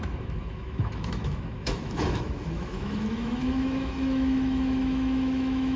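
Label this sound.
garbage truck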